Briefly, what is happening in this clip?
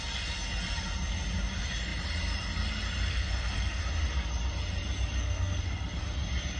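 CSX EMD GP-series ('Geep') diesel locomotive running light, its engine and wheels on the rail heard through heavy wind buffeting on the microphone.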